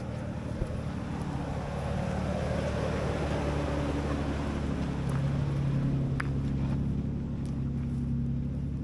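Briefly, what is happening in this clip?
A 4x4 truck's engine running as it drives up a muddy forest road.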